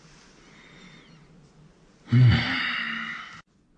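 A man's short "hmm" followed by a long breathy sigh, starting a little past halfway and ending abruptly; only faint room tone before it.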